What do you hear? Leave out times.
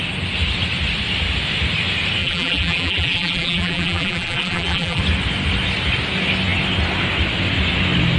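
Night-time insects chirping densely.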